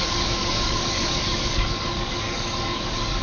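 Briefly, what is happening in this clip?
Helicopter turbine engine and rotor running, heard inside the cabin.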